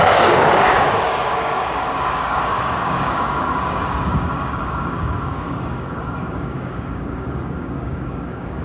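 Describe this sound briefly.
Amtrak train hauled by an ACS-64 electric locomotive passing through a station at speed.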